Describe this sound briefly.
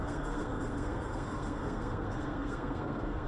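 Steady road noise inside a moving car: tyre rumble and engine drone with a constant low hum, unchanging throughout.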